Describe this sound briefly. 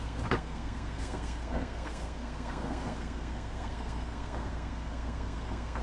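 Fabric rustling as the cloth-covered air chambers of a Sleep Number bed are pulled and shifted, over a steady low hum.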